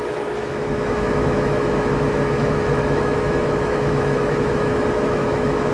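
Bambu Lab H2S 3D printer running mid-print: a steady fan hum with a constant whine and the whir of the print head's motors, getting a little louder about half a second in.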